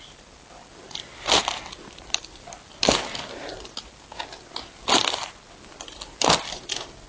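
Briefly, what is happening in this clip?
Diamond painting pen picking up resin drills and pressing them onto the sticky canvas.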